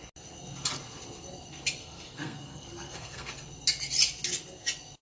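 Metal clinks from a cooking pot's lid and a spoon striking the pot as the layered biryani is uncovered and served: a few single clinks, then a quick run of louder ones near the end.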